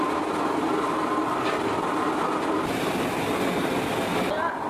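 Steady roar of rows of gas burners firing under black water-tank moulds, with the rumble of the workshop machinery and faint indistinct voices underneath.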